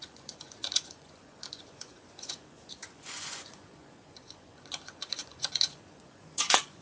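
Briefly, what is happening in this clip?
Hand screwdriver working the small screws out of a Denon MC6000 DJ controller's metal side panel: irregular light clicks and ticks of the driver tip on the screw heads.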